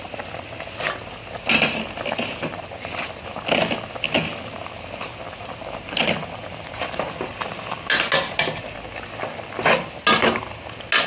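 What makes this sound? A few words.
boiling soup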